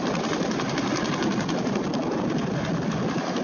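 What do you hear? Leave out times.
Sheriff's light helicopter with a two-blade main rotor climbing away overhead.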